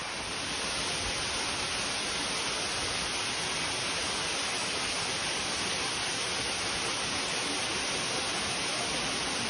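Waterfall cascading down in tiers, a steady, even rush of falling water.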